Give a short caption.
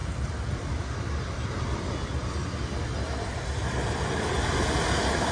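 Small sea waves breaking and washing up a sandy beach.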